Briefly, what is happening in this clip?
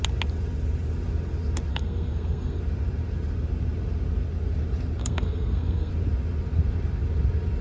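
A Ford Ranger pickup engine idling steadily, heard from inside the cab, with its ignition coil pack freshly replaced to cure a cylinder 3 misfire. Scattered sharp clicks from the buttons of a handheld OBD-II code scanner.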